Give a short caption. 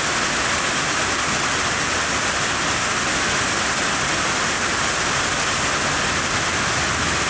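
Water falling down the walls of the World Trade Center North Tower reflecting pool into its basin: a steady, even rush of cascading water that never breaks.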